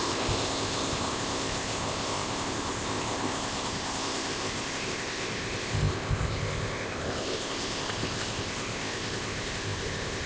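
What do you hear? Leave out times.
Steady rushing of water pouring through a spillway, a constant even hiss.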